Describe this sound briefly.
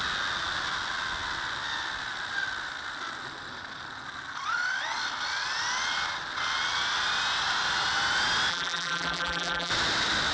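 Castle 1717 brushless motor and drivetrain of a 6S-powered Traxxas Slash 4x4 RC car, whining in pitch with speed, under a loud rush of tyres on asphalt and wind on the on-board camera.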